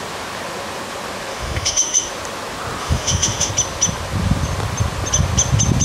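Small bird giving short, high chirps in quick runs, starting about one and a half seconds in, over a low rumble that builds toward the end.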